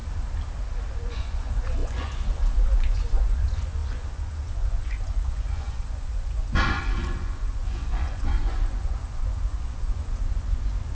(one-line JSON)
{"title": "Bredereiche, Fürstenberg/Havel, Deutschland - midnight at the river Havel", "date": "2019-07-12 23:55:00", "description": "fish are still jumping, another distant party is going on, cars still rumble over coblestones\n(Sony PCM D50, Primo EM172)", "latitude": "53.14", "longitude": "13.24", "altitude": "53", "timezone": "Europe/Berlin"}